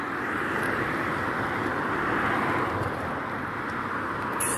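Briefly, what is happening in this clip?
A road vehicle passing.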